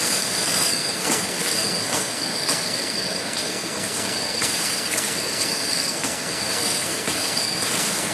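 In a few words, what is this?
insect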